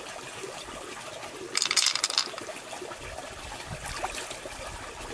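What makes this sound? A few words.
water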